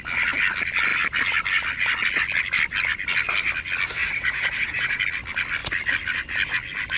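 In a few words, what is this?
duck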